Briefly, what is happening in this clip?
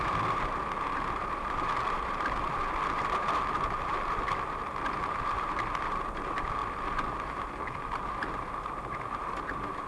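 Heavy cloudburst rain beating steadily on a moving car's roof and windshield, heard from inside the cabin along with the car's engine and road noise.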